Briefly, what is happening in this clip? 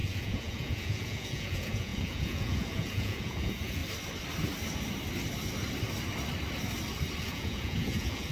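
Long freight train of mostly empty container flat wagons passing close by, its wheels rumbling steadily over the rails.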